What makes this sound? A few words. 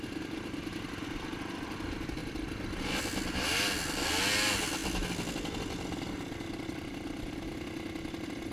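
ATV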